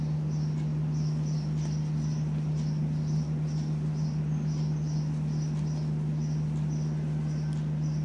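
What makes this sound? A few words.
cricket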